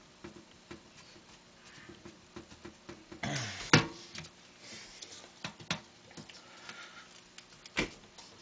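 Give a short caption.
Scattered light knocks and clicks of paper balls and a nail-studded wooden board being handled, with a few short breathy bursts.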